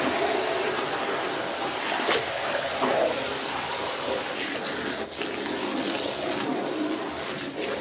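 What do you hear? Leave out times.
Steady running, trickling water on a wet floor while a soaked, soapy rug is pulled and unfolded on it.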